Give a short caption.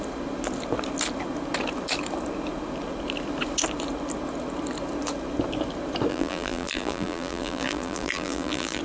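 Close-miked eating of oven-roasted chicken wings: irregular biting and chewing with scattered sharp mouth clicks and smacks, over a faint steady hum.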